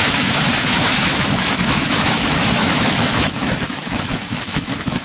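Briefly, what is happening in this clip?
Mountain torrent rushing and splashing over rock, with wind buffeting the microphone.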